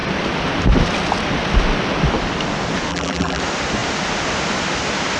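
Steady rush of river water, with a few footsteps thudding on a dirt forest trail about half a second in and just after, dying away as the walker moves off.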